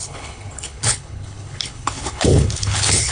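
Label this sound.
plastic wrap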